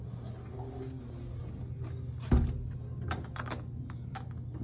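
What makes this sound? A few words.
stall door latch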